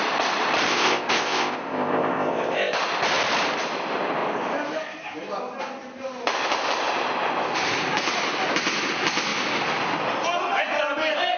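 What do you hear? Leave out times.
Bursts of automatic rifle fire, densely packed shots.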